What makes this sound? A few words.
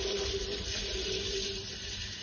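turntable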